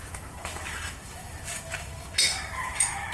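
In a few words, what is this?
bird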